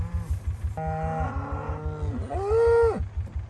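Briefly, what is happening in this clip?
Black beef cows mooing at close range.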